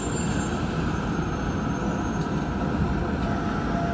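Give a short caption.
Incheon Metro Line 1 train with Alstom IGBT traction inverters pulling into an underground station: a steady rumble of wheels and running gear.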